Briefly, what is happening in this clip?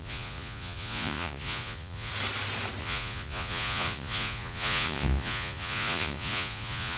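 A soaked sponge squeezed and kneaded by rubber-gloved hands in a tub of thick soap foam: wet, foamy squelching and crackling suds in irregular squeezes.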